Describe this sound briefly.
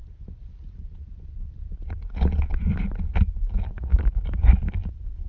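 Low, constant rumble and knocking on a camera carried on horseback, from the horse's movement and wind on the microphone, with many scattered sharp knocks.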